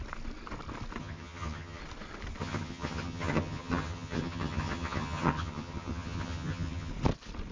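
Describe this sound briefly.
Mountain bike riding fast down a dirt trail: wind rushing over the camera microphone, tyres rolling and crunching over dirt and rock, and a constant clatter of chain and frame over bumps.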